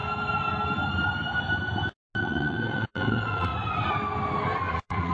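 Fire truck siren wailing in one slow rise and fall, over the low noise of street traffic. The sound cuts out briefly a few times.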